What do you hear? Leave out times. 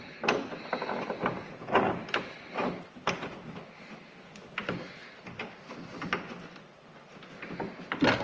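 Hand ratchet wrench with a socket tightening a vertical clamp bolt.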